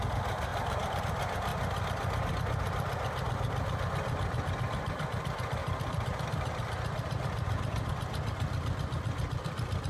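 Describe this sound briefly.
1939 John Deere H tractor's two-cylinder engine running under way, with an even, rapid popping exhaust beat that stays steady throughout.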